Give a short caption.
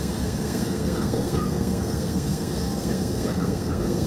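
Restaurant wok station: a steady burner hum under metal clinks of a ladle or spatula against a wok.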